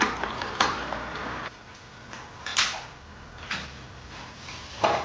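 Siberian husky gnawing on a knotted chew bone: a few scattered, irregular crunches and knocks, the loudest about five seconds in.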